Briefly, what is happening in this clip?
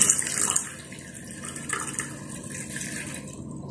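A glass lid lifted off an electric cooking pot with a few clanks.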